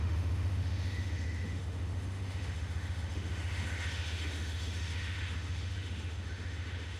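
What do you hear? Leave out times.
Freight train's cars rolling past on the tracks below, a steady low rumble that slowly fades as the train moves away.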